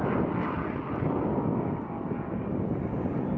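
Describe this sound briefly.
Jeep engines running at low speed as the vehicles crawl over dirt mounds, a steady drone mixed with outdoor noise.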